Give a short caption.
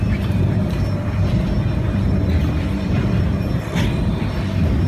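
Steady low hum of a jewelry laser welding machine and its water chiller running after being powered on, with a few faint clicks.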